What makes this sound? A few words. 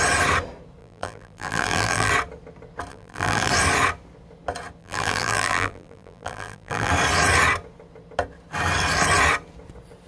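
knife sharpener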